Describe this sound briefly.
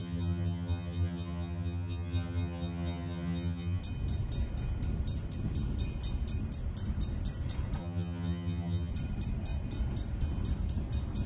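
Freight train boxcars rolling past at a grade crossing: a steady rumble and clatter of steel wheels on the rails. Over it comes a rapid, even ringing, typical of the crossing signal's bell.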